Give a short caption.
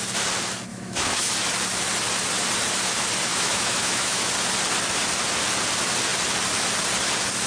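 CNC laser cutter cutting sheet metal: a steady loud hiss from the cutting head and machine, with a low hum underneath.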